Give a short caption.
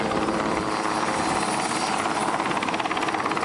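Large helicopter hovering overhead: steady, loud rotor and turbine noise with a constant hum running under it.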